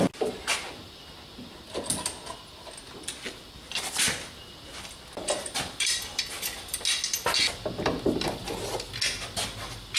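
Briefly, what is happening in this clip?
Steel bar clamps being loosened, pulled off a glued wooden workpiece and set down: irregular metallic clanks, clicks and rattles.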